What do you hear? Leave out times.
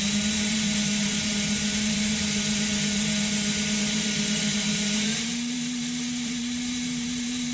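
Cordless drill running steadily, driving a 1/4-20 combination drill-and-tap bit into the Jeep's frame rail.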